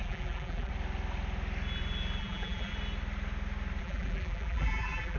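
Engine of a Mahindra SUV running steadily, heard from inside the cabin as an even low rumble, with a brief low thump about five seconds in.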